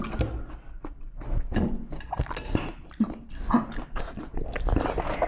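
Close-miked biting and chewing of a clear hand-shaped jelly treat filled with pomegranate seeds: a dense run of sharp crackly clicks and wet mouth sounds.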